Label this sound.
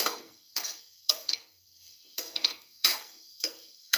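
stirring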